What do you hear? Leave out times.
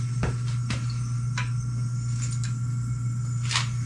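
Scattered light clicks and metal clinks of small parts and tools being handled on a workbench.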